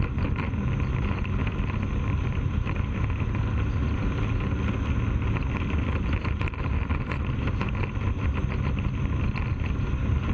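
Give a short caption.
Bandolero race car's engine running hard and fairly steadily at lap speed, recorded by a camera on the car.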